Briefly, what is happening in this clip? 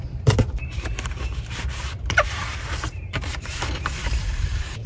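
Paper manuals and cardboard being handled and lifted out of a shipping box: rustling and scraping of paper and cardboard with small clicks and taps.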